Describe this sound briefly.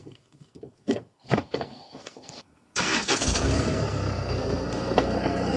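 A few faint knocks as the driver's door is opened.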